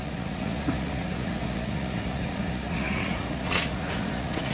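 Steady low hum of room background noise, with a few faint clicks of costume jewelry pieces being handled and touching each other.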